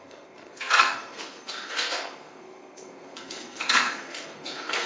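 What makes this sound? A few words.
vending machine coins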